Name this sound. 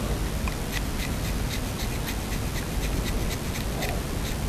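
paintbrush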